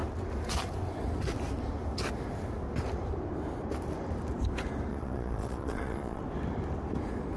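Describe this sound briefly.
Footsteps crunching and scuffing on a dry, pine-needle-covered dirt trail.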